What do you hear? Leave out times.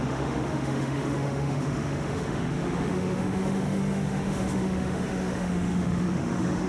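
A large engine running with a low, steady hum.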